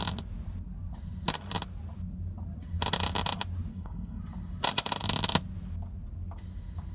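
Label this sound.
MIG welder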